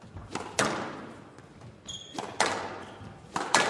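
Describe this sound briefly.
Squash rally: the ball struck by rackets and rebounding off the walls.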